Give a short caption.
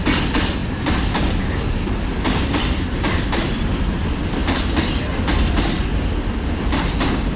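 A freight train of open gondola wagons rolling past. Its wheels clatter over the rail joints in repeated clusters of sharp clicks over a steady low rumble.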